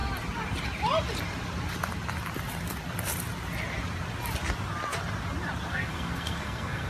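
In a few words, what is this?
bird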